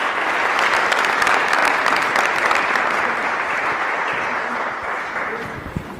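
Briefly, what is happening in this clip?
Audience applauding.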